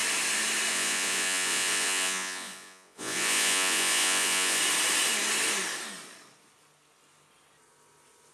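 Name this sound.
blender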